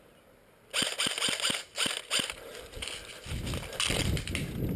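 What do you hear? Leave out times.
Paintball marker firing a quick string of about seven shots.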